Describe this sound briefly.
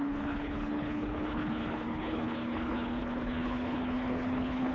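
KTM Duke 125's single-cylinder four-stroke engine, heard from on the bike while riding.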